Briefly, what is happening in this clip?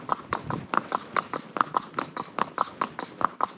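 Horse's hooves clip-clopping in a steady run of knocks as it is ridden at a walk.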